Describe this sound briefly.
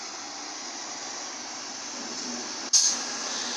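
Steady rushing and rumbling of a passenger train in motion, heard from on board, slowly growing a little louder.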